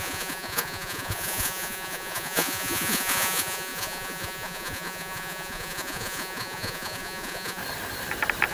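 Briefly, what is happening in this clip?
Soft rustling of a cloth bag and dry grass as a northern quoll is let out onto the ground.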